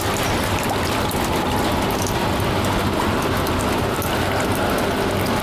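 Steady rain falling on the pond water and concrete, a dense, even hiss made up of many small drop ticks.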